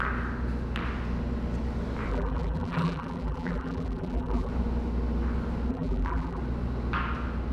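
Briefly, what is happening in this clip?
Spiked shoes and a squeegee working through a wet epoxy floor coating.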